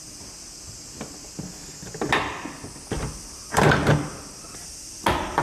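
Toyota Prius tail-lamp assembly being pressed into the body by hand: scattered plastic clicks and knocks, with loud snaps about two seconds in, around four seconds in and just after five seconds as its plastic clips seat.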